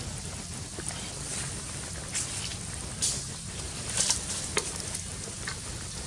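Beef bone broth at a rolling boil in a metal wok, bubbling steadily with scattered sharp pops and crackles, a few louder ones in the middle.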